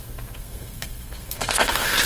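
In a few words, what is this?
book pages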